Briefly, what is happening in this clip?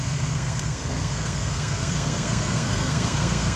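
Steady outdoor background noise.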